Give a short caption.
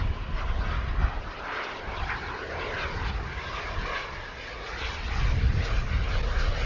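Twin model jet turbines of a radio-controlled Skymaster A-10 Warthog in flight, a steady rushing whine with a thin high whistle.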